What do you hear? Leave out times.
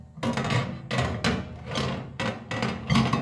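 Glass microwave turntable plate knocking and clattering against the metal oven cavity as it is fitted back into place.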